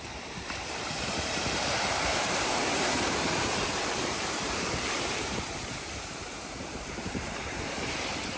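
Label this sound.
ocean waves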